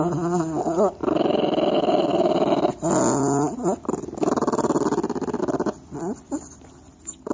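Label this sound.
dog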